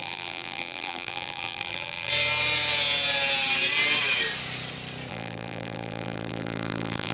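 Compact circular saw cutting through a painted wood panel, the motor's pitch wavering as it works under load. About four seconds in, the saw is released and spins down with a falling whine.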